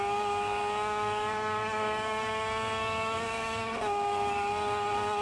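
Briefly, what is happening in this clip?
Onboard sound of a Honda HRC superbike's inline-four engine at racing speed, with a steady rush of wind noise.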